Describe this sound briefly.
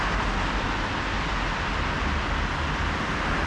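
Steady road traffic on a wet city street: tyres hissing on the rain-soaked road over a low engine rumble that swells and fades as vehicles pass.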